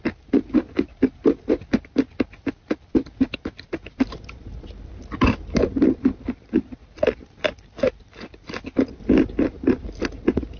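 Chewing a mouthful of crumbly chalk coated in yellow clay: quick, even chews about four a second, with a pause of about a second and a half around three and a half seconds in.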